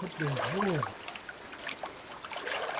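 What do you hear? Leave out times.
Shallow stream water sloshing and trickling around wading legs and a hand groping along the streambed.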